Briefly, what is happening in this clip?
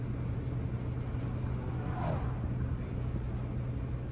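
Naturally aspirated Detroit Diesel 6-71 two-stroke inline-six in a 1978 Crown school bus, heard from inside the cabin, running at a steady speed while the bus cruises on the highway. The drone holds one even pitch throughout, with no revving or shifting.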